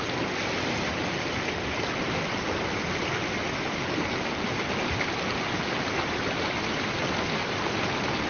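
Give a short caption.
River water flowing in a steady, even rush.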